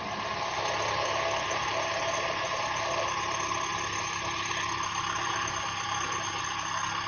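Case 580 Super L backhoe loader's diesel engine running steadily.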